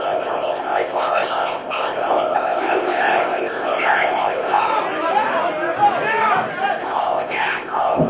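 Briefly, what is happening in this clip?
Ringside crowd at a kickboxing bout, many voices talking and shouting over one another, with no single voice standing out.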